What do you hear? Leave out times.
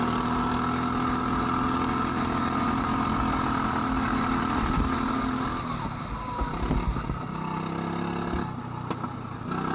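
Go-kart engine running hard.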